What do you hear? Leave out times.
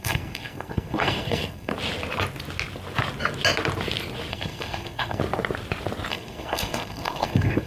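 Close-up mouth sounds of eating fried pork chop with rice: biting and chewing, with irregular sharp clicks and smacks throughout.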